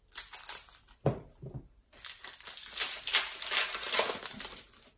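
Trading card pack wrapper being cut open with scissors and handled. A few short rustles come in the first two seconds, then about three seconds of steady crinkling as the wrapper is opened and the cards pulled out.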